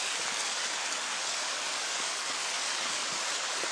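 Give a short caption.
Water running over rocks in a small mountain stream: a steady rushing hiss.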